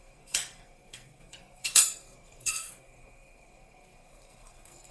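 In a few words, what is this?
kitchenware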